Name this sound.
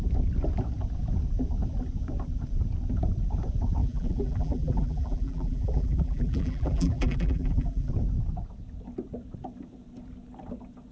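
wind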